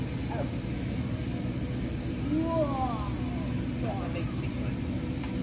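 Steady restaurant din at a teppanyaki griddle: a continuous low rumble with food sizzling on the hot steel plate. Faint voices of other diners run underneath.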